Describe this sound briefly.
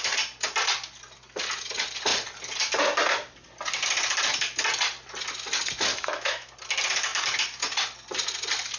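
Dillon 1100 progressive reloading press being cycled to load 9mm rounds.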